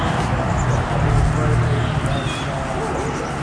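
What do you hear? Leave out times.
A vehicle crossing the road bridge overhead.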